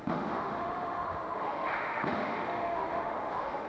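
Volleyball struck hard three times in a sports hall, sharp smacks about two seconds apart, over players' and spectators' chatter.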